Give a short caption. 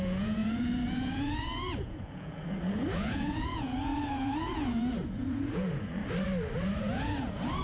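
FPV freestyle quadcopter's motors and propellers whining, the pitch swooping up and down constantly with the throttle.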